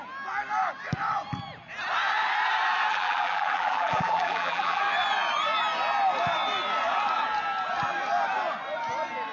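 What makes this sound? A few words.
crowd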